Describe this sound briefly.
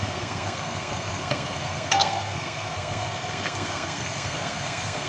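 Vegetables sizzling steadily in a frying pan as they are stirred with a wooden spatula, with a few light knocks of the spatula against the pan, two of them sharper.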